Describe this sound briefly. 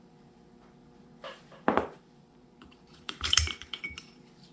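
Small steel parts of a Farmall H distributor clinking and knocking as it is taken apart.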